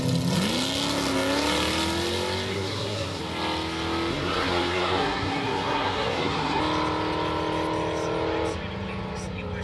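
Two drag-racing vehicles, a pickup truck and a car, launching from the starting line and accelerating hard away down the strip. The engine note starts climbing about half a second in and drops back at each gear change, about three seconds in, about six seconds in and near the end.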